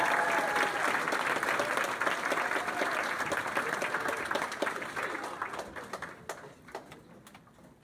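Audience applauding, with a few voices mixed in at first. The applause dies away over the last few seconds into a few scattered claps.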